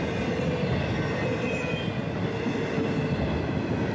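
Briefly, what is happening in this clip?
Double-stack intermodal container cars rolling past close by.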